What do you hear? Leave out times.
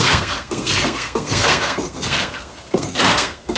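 Painted sand-wall (sunakabe) coating being scraped and peeled off a wall panel: irregular scratchy scrapes and crumbling.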